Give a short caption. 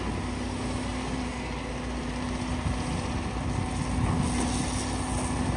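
Komatsu PC450LC excavator's diesel engine and hydraulics running steadily under load.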